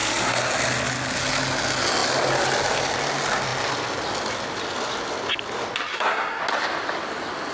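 Skateboard wheels rolling on asphalt, followed by a few sharp clacks near the end as the board is popped and lands.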